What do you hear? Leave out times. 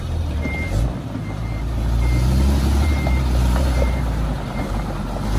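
Komatsu D20P bulldozer's diesel engine revving up and down repeatedly as the dozer works.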